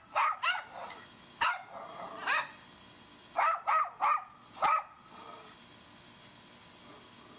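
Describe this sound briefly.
Two rat terriers barking at a squirrel up a tree: strings of short, sharp barks in quick succession.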